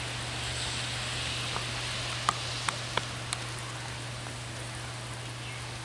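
Steady hiss of rain, with four sharp ticks coming between about two and a half and three and a half seconds in, over a low steady hum.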